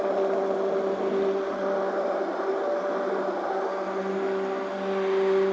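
Stick blender motor running steadily with a constant-pitched hum, its head down in a container of thick black hot-process soap batter, blending the oils and lye.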